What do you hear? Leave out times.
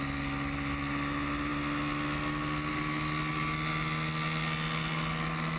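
Moto3 racing motorcycle engine heard onboard, held at high revs with a steady hiss of wind over the microphone.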